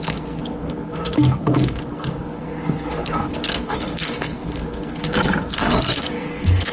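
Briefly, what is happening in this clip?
Scattered clicks and light metallic rattles of a helping-hands stand's jointed arms and alligator clip being moved and reset as a lure body is turned over in it, in a few short clusters over a faint steady hum.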